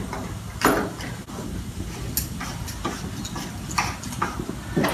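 A few scattered light clicks and taps of metal parts as the top of a water pressure regulator is pushed back down onto its spring and fitted by hand.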